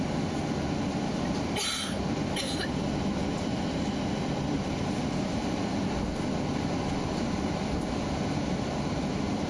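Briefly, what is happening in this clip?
Cabin noise of a Boeing 737-800 taxiing: a steady low rumble of its CFM56 engines at taxi power and the wheels rolling on the taxiway.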